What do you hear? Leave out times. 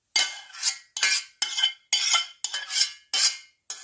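Metal spoon scraping thick cherry glaze out of a steel saucepan.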